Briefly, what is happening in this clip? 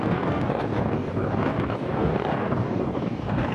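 Wind buffeting the microphone from the open doorway of a moving express passenger train, over the steady running noise of the train on the track.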